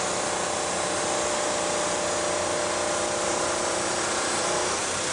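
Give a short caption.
Water-cooled lapidary wheels cutting and grinding hand-held stone: a steady, loud grinding hiss over the motor's hum.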